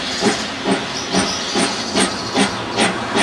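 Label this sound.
steam locomotive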